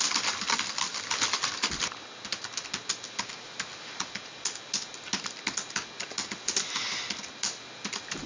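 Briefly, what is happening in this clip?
Fast typing on a laptop keyboard.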